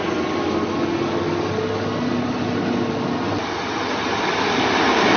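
Train sounds: a railcar running with several steady whining tones over a low rumble. About three and a half seconds in, a rushing noise builds steadily and grows loud near the end as a train draws close.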